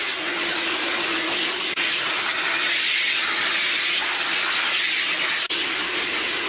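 A steady rush of air, the cleanup of brass swarf from the mill-drill's vise and table, with a faint low hum underneath. It holds steady with two momentary dips.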